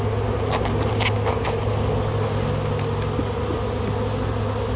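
A mass of honeybees from an opened package buzzing in a steady, even drone, with a few light clicks in the first couple of seconds as the cork of the queen cage is picked at.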